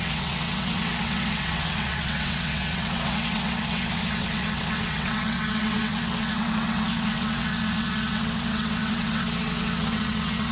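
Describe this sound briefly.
Pressure washer running steadily: the hiss of the high-pressure water jet striking block paving over a constant low hum from the machine.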